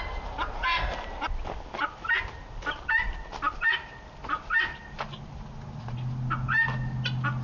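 Domestic fowl calling over and over in short calls. A steady low hum comes in about four and a half seconds in.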